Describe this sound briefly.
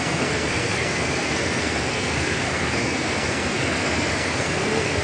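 Floodwater rushing down a street as a fast torrent, mixed with heavy rain: a loud, steady, unbroken roar of water.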